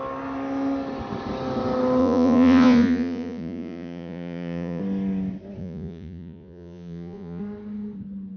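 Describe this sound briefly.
A motorcycle passing by at speed.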